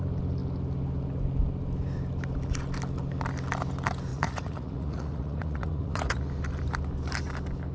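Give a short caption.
Lures, hooks and snap swivels clicking and rattling against a plastic tackle box as lures are handled and sorted, over a steady low hum.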